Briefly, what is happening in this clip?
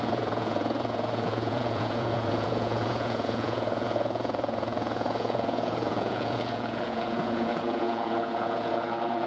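Sikorsky S-76 twin-turbine helicopter lifting off from a hover and climbing away overhead, its main rotor and engines running loud and steady.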